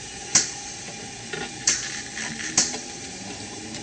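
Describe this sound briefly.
Small model steam engines running.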